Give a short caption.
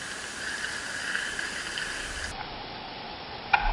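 Dirt-jump bike's freewheel hub buzzing faintly as the bike coasts in.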